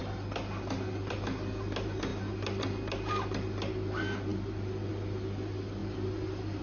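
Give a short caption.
IECHO PK0705 Plus flatbed cutting plotter at work on card.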